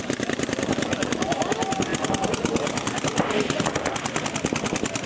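Paintball markers firing rapidly and without let-up, a fast, steady rattle of shots.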